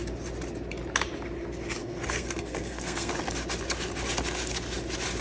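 Paper banknotes rustling and flicking softly as a handful of dollar bills is sorted and fanned out, with one light tap about a second in.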